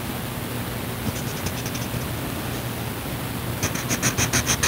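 Crayola Color Wonder marker scribbling back and forth on its coated colouring sheet: faint and mostly still at first, then the quick scratchy strokes start again about four seconds in, at about six strokes a second.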